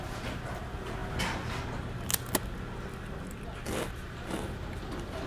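A crisp fortune cookie being broken and eaten: faint crunches over quiet room tone, with two sharp cracks close together near the middle.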